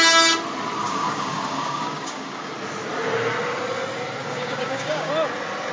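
Horn of a Scania T164L Torpedo truck sounding two short blasts at the start, then the truck's straight-piped V8 running as it pulls away, a steady rumble.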